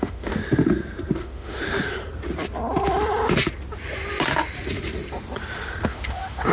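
Backyard hens clucking softly as they forage, with a couple of sharp clicks in the middle and a louder, noisier burst near the end.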